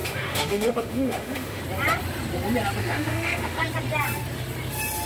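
Steady low rumble of a motor vehicle engine, with people talking over it.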